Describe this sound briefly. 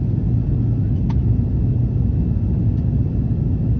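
Steady low cabin rumble of an Airbus A330-200 in flight shortly after takeoff: its Rolls-Royce Trent 700 engines and the airflow past the fuselage, heard from a window seat.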